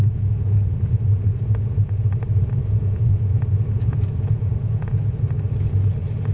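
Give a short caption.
Cessna 210's six-cylinder piston engine and propeller running steadily as the plane taxis on a dirt strip, heard from inside the cockpit as a loud, low drone.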